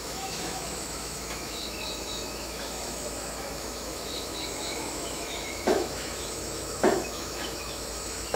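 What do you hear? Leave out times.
Crickets chirping in a steady, fast pulsed trill.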